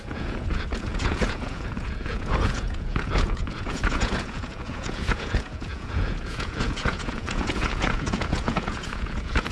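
YT Jeffsy enduro mountain bike clattering down a rough trail, with a constant run of small knocks and rattles from the bike. Wind rumbles low on the action camera's microphone.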